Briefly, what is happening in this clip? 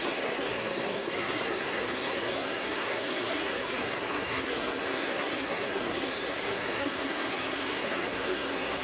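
Freight train of covered hopper cars rolling past: a steady rumble and clatter of steel wheels on rail, with brief high wheel squeals now and then.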